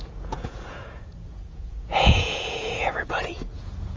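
A man whispering close to the microphone, with a louder breathy stretch in the middle.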